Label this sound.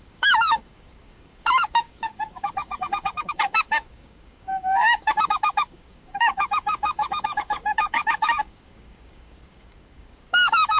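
goose call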